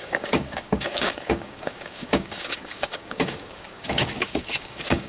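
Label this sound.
trading cards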